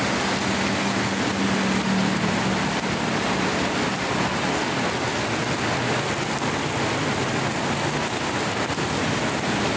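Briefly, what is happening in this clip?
Heavy rain pouring onto a flooded road, a steady dense hiss of drops striking standing water.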